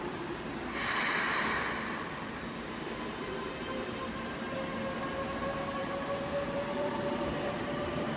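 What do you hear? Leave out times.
Keikyu 600 series train's Mitsubishi GTO-VVVF inverter and traction motors whining as it pulls away, several tones climbing steadily in pitch as it accelerates, echoing in an underground station.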